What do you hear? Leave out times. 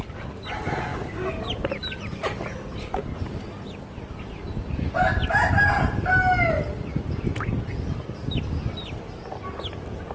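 Ducklings peeping: many short, high peeps scattered throughout.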